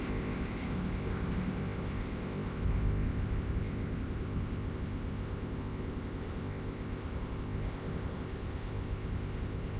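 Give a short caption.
Engine of a farm machine running steadily with a low rumble.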